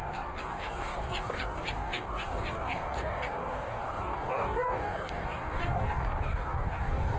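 Footsteps swishing through grass at about three a second, then a single short bark from a dog about four and a half seconds in. A low wind rumble on the microphone follows near the end.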